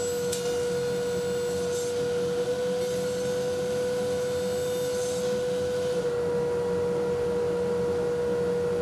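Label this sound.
hum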